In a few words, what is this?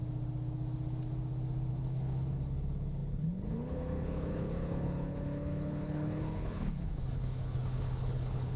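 car engine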